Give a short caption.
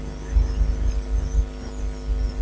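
Steady electrical mains hum with a low rumble underneath, the background noise of the recording microphone.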